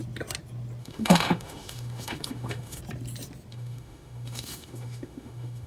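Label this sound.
action figure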